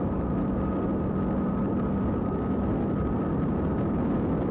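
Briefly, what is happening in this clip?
Loud, steady engine, tyre and wind noise inside a patrol car driving at well over 100 mph.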